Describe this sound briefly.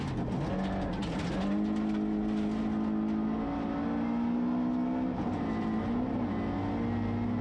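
Rally car engine heard from inside the cabin at stage pace, its revs holding, dropping and climbing again over and over through gear changes and lifts for corners. Gravel rattles against the car in sharp clatters.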